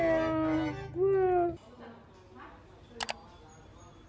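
A drawn-out whining vocal call, held and sliding slightly down, followed by a shorter call that rises and falls; a quick double click about three seconds in.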